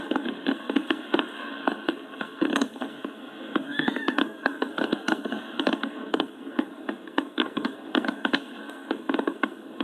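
Fireworks shells bursting and crackling in a dense run of sharp bangs, played back from a computer, so the sound is thin with little bass.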